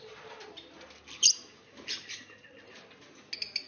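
Blue Fischer's lovebirds giving short, high, squeaky chirps: one sharp chirp about one and a half seconds in, and a quick run of several near the end.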